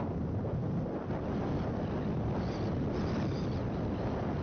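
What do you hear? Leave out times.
Strong wind buffeting the microphone: loud, steady, low rumbling wind noise.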